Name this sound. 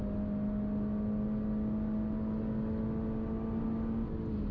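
car engine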